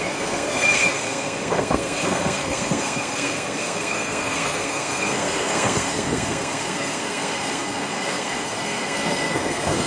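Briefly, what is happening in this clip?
Jet aircraft engines running on a carrier flight deck.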